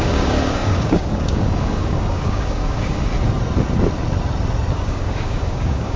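Honda CBR motorcycle being ridden at steady speed, its engine running under a loud, steady rush of wind on the helmet-mounted camera.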